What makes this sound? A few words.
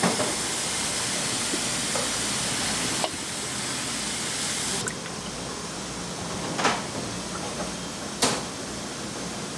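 water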